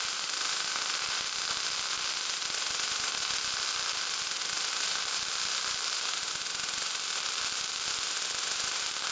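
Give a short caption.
MIG welding arc on a vertical-up weld with .035 wire, burning as one continuous bead: a steady hiss and crackle that runs without a break.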